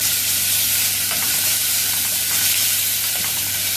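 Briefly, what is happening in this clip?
Chopped onion sizzling in hot oil in a pot while a wooden spoon stirs it, with many small scrapes and taps of the spoon against the pot. The onion is being sweated with a pinch of salt. A steady low hum runs underneath.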